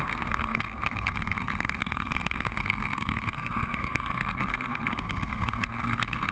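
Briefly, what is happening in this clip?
Racing kart engine heard from on board at speed, its note climbing and dropping a few times as the kart accelerates out of corners and slows into the next.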